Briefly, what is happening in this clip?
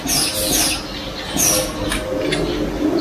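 Fully automatic crystal pendant-making machine running.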